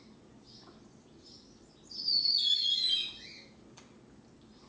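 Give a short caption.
High-pitched animal cries, a few separate ones.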